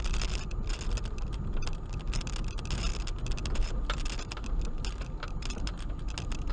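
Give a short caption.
Suzuki Grand Vitara driving along a rough, rutted gravel track, heard from inside the cabin: a steady low engine and tyre rumble with frequent clicks and rattles from stones and loose cabin fittings.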